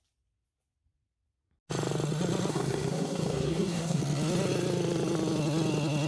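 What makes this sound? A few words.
cut-off saw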